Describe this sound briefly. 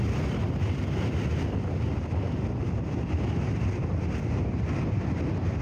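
Typhoon wind and driving rain, a loud, heavy rushing with wind buffeting the microphone.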